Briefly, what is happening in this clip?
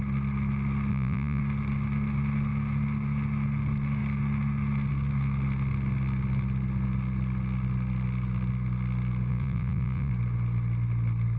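Road vehicle engine droning steadily during a drive.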